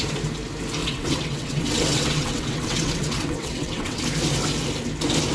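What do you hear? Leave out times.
Running water, its noise rising and falling unevenly.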